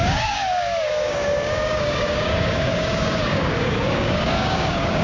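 FPV drone's electric motors and propellers whining, the pitch wavering up and down with the throttle, over a rush of prop noise. The pitch climbs just after the start, sags about four seconds in, then drops and climbs again near the end.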